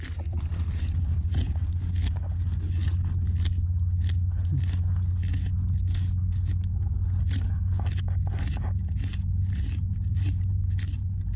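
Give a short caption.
A metal sadat, the red-handled probing rod used to dig for mangrove clams, being worked into wet mud and tangled mangrove roots.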